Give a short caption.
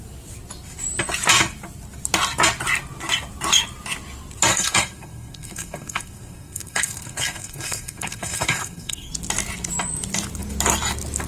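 Metal spoon stirring clear slime made with Rinso liquid detergent in a bowl: irregular clinks and scrapes of the spoon against the bowl.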